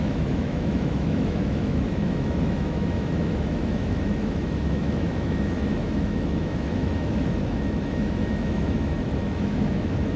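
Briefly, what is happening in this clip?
Harbour ferry underway: a steady low engine drone with the rush of water and wind, and a faint constant hum running through it.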